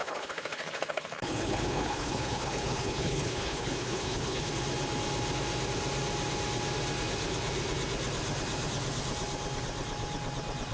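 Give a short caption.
Robinson R66 turbine helicopter: rhythmic rotor-blade chop as it settles onto the helipad.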